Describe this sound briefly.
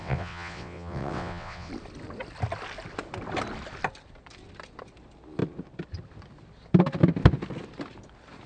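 Irregular knocks, thumps and rustling of fishing rods and gear being handled in an inflatable raft pulled up at the bank.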